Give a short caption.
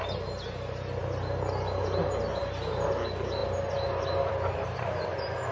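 Tigers growling during mating.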